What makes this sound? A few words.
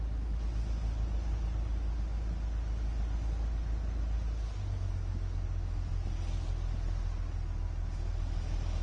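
boat engine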